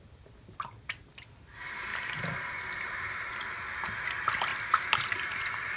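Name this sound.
water tap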